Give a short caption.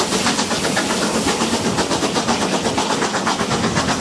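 BR Standard Class 7MT Pacific steam locomotive 70013 'Oliver Cromwell' running with rapid exhaust beats, heard from a carriage window of the train it is hauling, together with the rush of the moving train.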